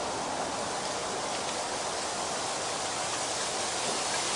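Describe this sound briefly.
Wind rustling through the leaves of a bamboo grove.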